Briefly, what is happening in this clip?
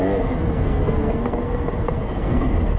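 Dirt bike engine heard from on board the bike, accelerating and shifting through the gears: its pitch climbs and drops back again and again, over a constant low rumble.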